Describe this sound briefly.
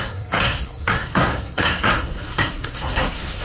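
Cleaver chopping mutton.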